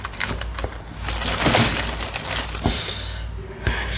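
Paper craft materials being handled: rustling, with a few light clicks and knocks.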